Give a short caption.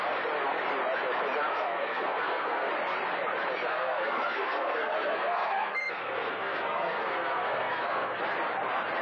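CB radio receiving long-distance skip on channel 28: unintelligible voices under a constant hiss of static.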